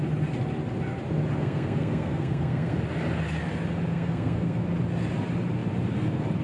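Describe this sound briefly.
Hino RG bus engine running steadily under way, a continuous low hum with road noise.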